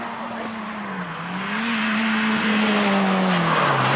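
Peugeot 205 rally car's engine at high revs, approaching and getting louder; the engine note dips twice, about one and a half seconds in and near the end, and picks back up.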